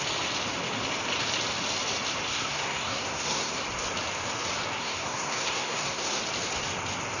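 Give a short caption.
Steady rain falling on palm fronds, an even hiss with no let-up.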